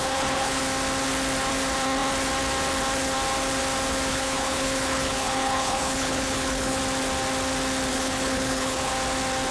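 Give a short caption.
A model airplane's motor and propeller heard from on board in flight: a steady, loud droning pitch with a ladder of overtones over constant wind rush.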